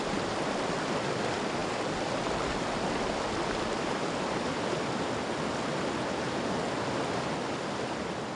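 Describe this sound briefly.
Mountain stream cascading over boulders.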